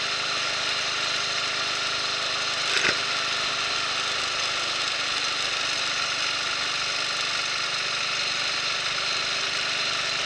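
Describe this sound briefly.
Buell motorcycle engine running steadily while the bike cruises, the sound even throughout with no change of speed.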